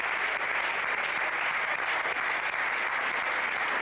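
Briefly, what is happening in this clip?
An audience in a hall applauding steadily, many people clapping at once.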